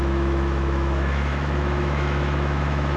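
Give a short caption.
Diesel engine of heavy construction equipment running steadily.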